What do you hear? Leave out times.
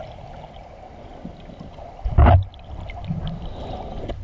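Underwater sound through a submerged camera: a steady muffled hum of the water with scattered sharp knocks and bubbling bursts.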